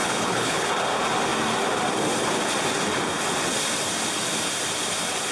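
Steady loud rush of water and wind against the hull and deck of a 60-foot IMOCA ocean-racing yacht sailing at about 20 knots through rough sea, with a faint steady high whistle above it.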